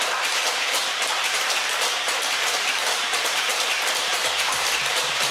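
Hot Wheels Corkscrew Crash track's battery-powered boosters whirring steadily while die-cast toy cars rattle and click along the plastic track and loops.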